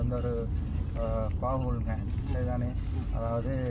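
A man talking over the steady low rumble of a car's cabin on the move.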